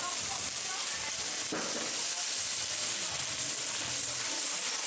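Beef burger patties sizzling steadily on a hot flat-top griddle, with one short knock about two seconds in.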